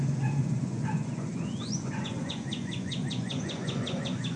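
A wild songbird singing: one quick rising whistle, then a fast, even trill of short down-slurred notes, about six a second, lasting a few seconds.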